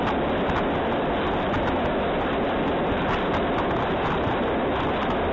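Steady loud rushing noise on the pilot of steam locomotive No. 192 as it runs along the track: wind across the microphone mixed with the rolling of the train.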